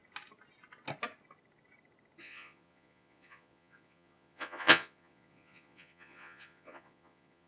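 Scattered small clicks and taps of a plastic action figure and a hobby knife being handled while rubber bands are cut off the figure's arms, with one sharper click about four and a half seconds in.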